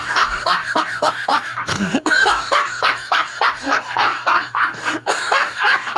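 Laughter at the punchline of a joke: a long run of short, evenly repeating bursts of about four or five a second.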